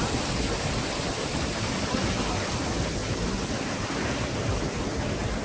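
Steady rushing noise of wind and light surf on the shore, even throughout with no distinct events.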